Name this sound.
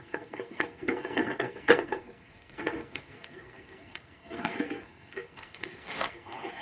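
clicks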